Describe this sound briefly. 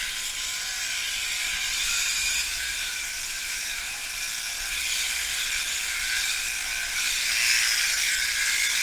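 Electric sheep-shearing handpiece running with a steady buzzing whir as its comb and cutter work through a lamb's fleece.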